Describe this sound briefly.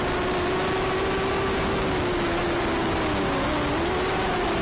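Walkera Rodeo 150 racing quadcopter's electric motors and propellers buzzing steadily under a loud hiss, heard through the onboard camera's microphone.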